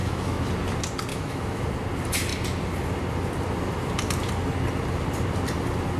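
Steady rushing noise with a low hum, typical of an indoor shooting range's ventilation system. A few light clicks sound over it, the clearest about two seconds in.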